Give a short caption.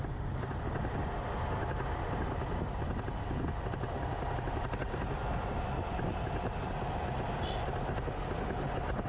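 Motorcycle riding through town traffic: a steady engine and road rumble with heavy low wind noise on the microphone.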